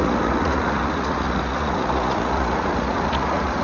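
Steady low rumble of outdoor background noise, with a faint high steady tone and a few faint ticks.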